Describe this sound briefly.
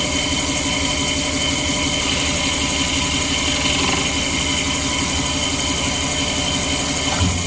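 Watchmaker's lathe running with a steady motor hum.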